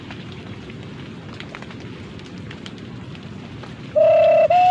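Steady rain falling on the leaf hideout. About four seconds in, two loud notes at a steady pitch, blown by the hunter with his hands at his mouth: a bird call to lure birds within range of the air rifle.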